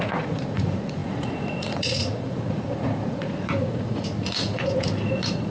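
Small plastic parts of a JBL Flip 2 speaker being handled during disassembly: a scatter of short, sharp clicks and light scrapes. The loudest click comes right at the start and a brighter scrape about one and a half seconds in.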